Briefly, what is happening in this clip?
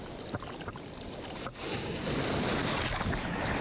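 Ocean surf washing around a person wading through shallow water.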